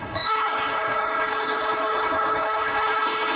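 A train's air horn sounds one long steady blast of a few seconds, a chord of several notes, starting about half a second in and cutting off sharply at the end. Before the blast the train's running rumble is heard.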